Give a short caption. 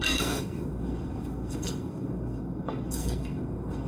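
Ramen noodles slurped off chopsticks in several short slurps.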